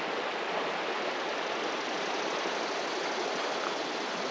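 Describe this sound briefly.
Shallow, rocky river flowing: a steady rushing of water, with a few faint ticks of small splashes.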